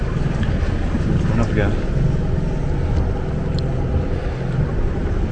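The sailing yacht's inboard engine running steadily as the boat motors in, a low even drone.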